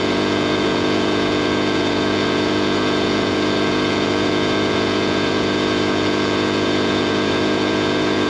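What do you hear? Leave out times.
Predator Ghost 212cc single-cylinder four-stroke engine on a mini bike, fitted with an unrestricted ignition coil and a torque converter, running under load as the bike rides along. Its pitch holds steady throughout, with no revving up or down.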